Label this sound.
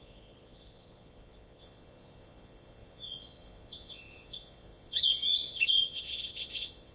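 bird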